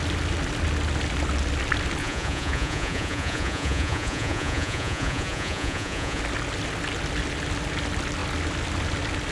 Nangang District, Taipei - In the park
Fountains and motor noise, Rode NT4+Zoom H4n